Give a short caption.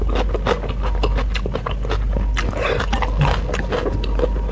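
Close-miked crunching and chewing of crisp raw cucumber and vegetable salad.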